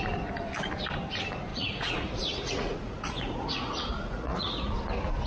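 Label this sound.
bird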